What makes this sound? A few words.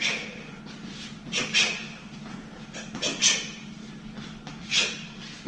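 breathing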